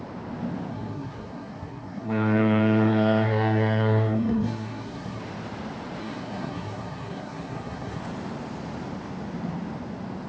Soundscapes > Urban
The Golden Gate Bridge fog horn blowing to notify ships coming in and out of the San Francisco Bay. The ships are blowing horns as well. The waves are crashing along the shore and in the distance cars can be occasionally heard as they cross the bridge.
horn, waves, ambience, fog, fog-horn, boat